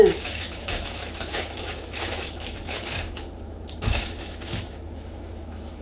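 Foil wrapper of a Bowman baseball card pack crinkling and tearing as gloved hands open it, in a run of sharp crackles that dies away about four seconds in.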